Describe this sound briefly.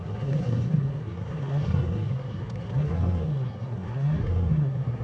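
Engines of hot rods and classic cars rumbling as they cruise slowly past.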